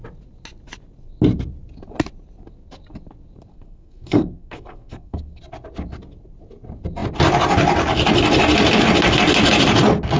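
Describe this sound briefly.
A flat hand file rasping along a thin wooden strip held against a metal block, in two long spells of filing, the first broken by short pauses. A few sharp knocks and taps from handling the tools come before it.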